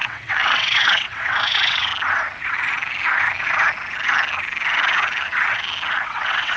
Portugal - Frogs at the lake of the Mistérios Negros Trailhead, Biscoitos
Frogs chatting in the lake at the start of the Mistérios Negros walk near Biscoitos.
Recorded on an H2n XY mics.